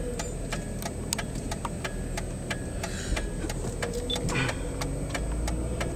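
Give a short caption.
A car's turn-signal flasher clicking in an even tick-tock rhythm, over the steady low rumble of the car running, heard from inside the cabin.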